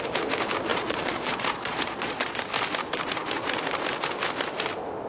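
A rapid, uneven run of sharp clicks, about six a second, lasting about five seconds and stopping suddenly, over a steady background hiss.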